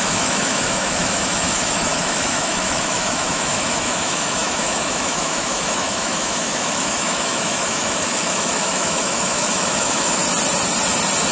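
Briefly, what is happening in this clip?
Drying blowers of a Robowash 180 Eco Smart touchless car-wash gantry running: a loud, steady rush of air with a high whine on top.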